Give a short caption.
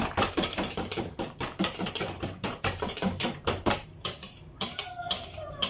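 Wire whisk beating crêpe batter in a bowl, its wires clicking rapidly and rhythmically against the bowl.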